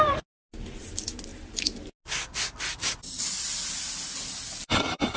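A cat's short meow with falling pitch right at the start. Then light taps and clicks, and a steady hissing rattle of small sugar sprinkles poured from a plastic scoop onto a hard surface for about a second and a half, followed by a few more light taps.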